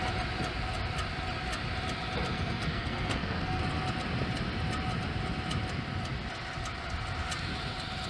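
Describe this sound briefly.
Squirrel-cage blower fan of a Trane XE80 furnace running loud with its panel off: a steady whir with a steady whine and irregular ticking.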